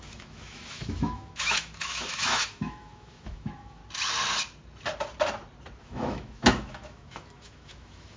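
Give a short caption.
Hands-on work inside a pickup's cab while cables are run: a few sharp knocks.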